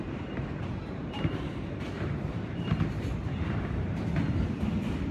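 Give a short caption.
Alstom-propulsion R160B subway car running at speed, heard from inside the car: a steady low rumble of wheels on rail with occasional clicks over the track.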